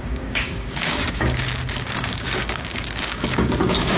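Clear plastic wrap crinkling irregularly as it is pulled and bunched by hand, starting about half a second in.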